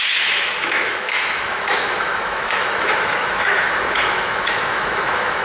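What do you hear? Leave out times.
Giant panda cub handling and biting bamboo.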